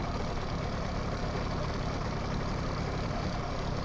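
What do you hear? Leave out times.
YD-100 two-stroke motorized-bicycle engine running steadily.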